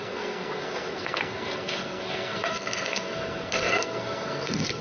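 Stick welding arc from a Ptools ZX7-270 mini inverter welder, struck against steel in several short crackling bursts, the longest and loudest near the end.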